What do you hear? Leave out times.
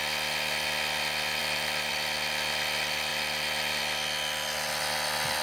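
Auxito AJ01 jump starter's built-in portable air compressor running steadily while it inflates a car tyre: a constant motor-and-pump drone with many even overtones.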